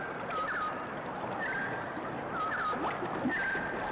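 Birds chirping in short repeated calls, roughly one a second, over a steady hiss of outdoor ambience.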